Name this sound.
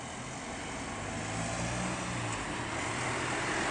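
vehicle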